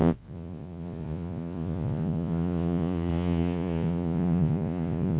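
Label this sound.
traffic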